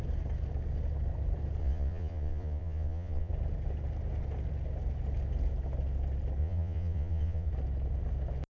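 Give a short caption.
Ford Econoline camper van driving, heard from inside the cab with a window open: a steady low rumble of engine, road and wind noise.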